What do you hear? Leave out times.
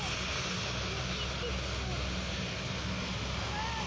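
Lockheed C-130 Hercules' four turboprop engines at take-off power.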